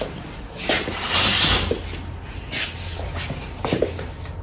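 Soft scuffing and rustling from someone moving about, with a brief louder hiss about one and a half seconds in and a low steady hum underneath.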